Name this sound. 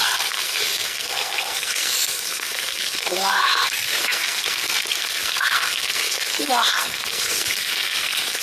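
frying food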